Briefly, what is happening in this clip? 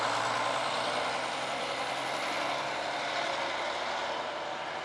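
City bus pulling away from a stop.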